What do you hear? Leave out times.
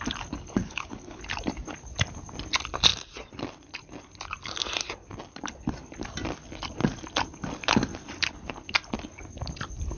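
Close-miked chewing and crunching of rice, curry and papad, with many small crackles and clicks. Fingers mix and scoop rice on a steel plate, with a few louder rustling swells.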